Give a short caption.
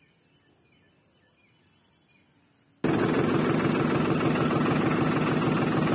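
Insects chirping in an even rhythm.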